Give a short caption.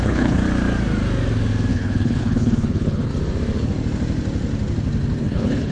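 Suzuki KingQuad 700 ATV's single-cylinder four-stroke engine running under way on a muddy trail, its note rising and falling with the throttle, with other quads' engines around it.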